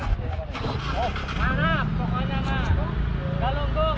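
Small motorcycle engine running as a motor scooter comes up the road, a steady low rumble that sets in about one and a half seconds in, with people's voices over it.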